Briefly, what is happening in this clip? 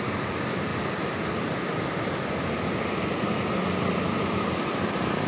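Steady rushing of river water pouring through the Kotri Barrage gates.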